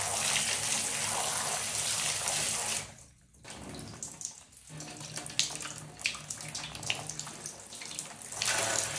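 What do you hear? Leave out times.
Shower-style water jet spraying down onto three smartphones lying in a plastic tub: a steady rushing hiss of water.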